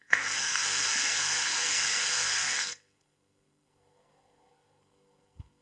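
Steady, airy hiss of a long draw on a Wotofo Sapor RTA rebuildable tank atomizer, lasting about three seconds: air drawn through its airflow over the firing coil. It stops suddenly and is followed by a faint exhale.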